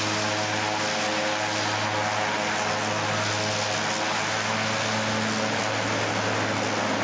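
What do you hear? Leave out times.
Single-engine propeller plane running its engine on the ground while it holds at the head of the runway before take-off: a steady loud propeller drone.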